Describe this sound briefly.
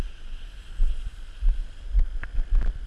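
Walking footsteps jolting a body-worn camera.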